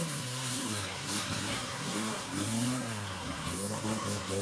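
A classic Mini's engine revving up and down repeatedly as the car accelerates, brakes and turns round the cones of an autotest course.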